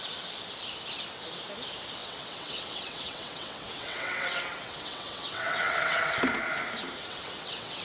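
Sheep bleating twice: a short call about four seconds in, then a longer, louder one a second later, over a steady background of high chirping.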